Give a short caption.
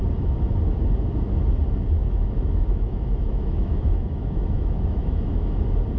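Steady road and engine noise inside a moving car's cabin: an even low rumble with no sharp sounds.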